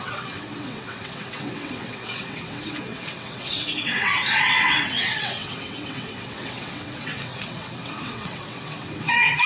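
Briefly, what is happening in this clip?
Chickens calling in three bursts.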